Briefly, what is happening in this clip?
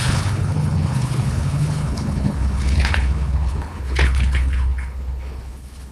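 Plastic plant pots being handled and set down, with scattered knocks and clicks and the crunch and rustle of loose potting mix.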